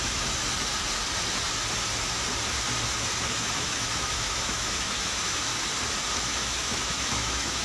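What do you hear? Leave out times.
Muddy floodwater from a flash flood rushing through a village: a loud, steady rush with an uneven low rumble underneath.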